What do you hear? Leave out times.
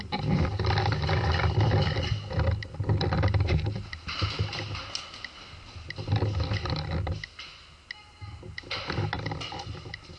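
Paintball-game action heard from a camera mounted on the gun.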